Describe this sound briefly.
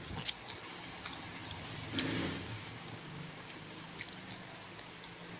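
Close-up eating sounds: chewing, lip smacking and finger licking while eating chicken by hand, with scattered small clicks.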